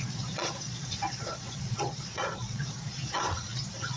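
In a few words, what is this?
spatula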